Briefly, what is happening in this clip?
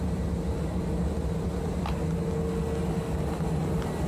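Kintetsu 1026-series electric train's steady equipment hum.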